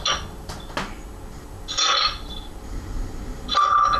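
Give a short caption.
Ghost box (spirit box) sweeping through radio stations.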